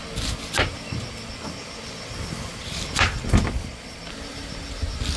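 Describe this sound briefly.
A knife chopping on a wooden cutting board.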